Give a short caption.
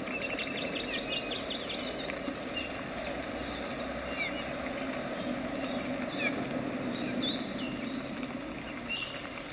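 Birds singing.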